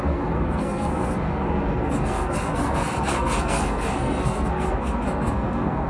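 Paintbrush rubbing thinned yellow oil paint onto canvas in short strokes, a soft brushing about three times a second from about two seconds in, over a steady low background hum.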